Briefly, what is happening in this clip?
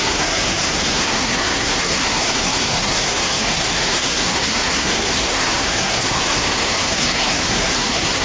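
The steady rush of a huge waterfall, the Devil's Throat of Iguazú Falls, its water falling and crashing into the mist below.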